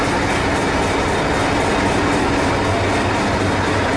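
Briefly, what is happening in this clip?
Diesel engine of the Hastings diesel-electric multiple unit 1001 ('Thumper') idling steadily while the train stands at the platform.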